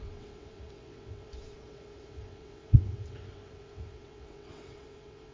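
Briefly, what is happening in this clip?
Steady electrical hum from the hall's sound system, one unchanging tone.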